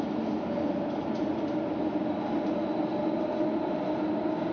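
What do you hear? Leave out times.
Milan Metro Line 5 driverless train (AnsaldoBreda Driverless Metro) accelerating away from a station, heard from inside the front car.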